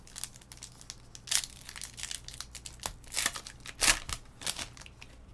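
A trading-card pack wrapper being torn open by hand: crinkling and crackling with several sharper rips, the loudest about one and a half seconds in and around four seconds.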